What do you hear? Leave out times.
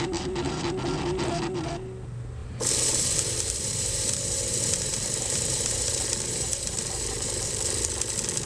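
Makerbot Thing-o-Matic 3D printer running, its motors whining in steady tones that shift in pitch as the head moves.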